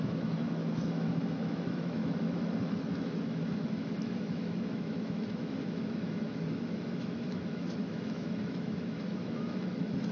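Steady engine rumble of a jet airliner taxiing, heard inside the cabin.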